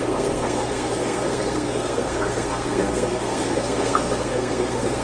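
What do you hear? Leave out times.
Aquarium water trickling and bubbling with scattered small drips, over a low steady hum from the tank's equipment.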